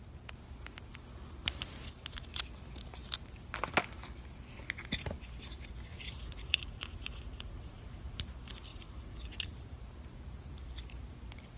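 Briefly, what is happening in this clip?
Small plastic clicks and scrapes of a LEGO minifigure being handled as its snap-on armor piece is worked off the torso.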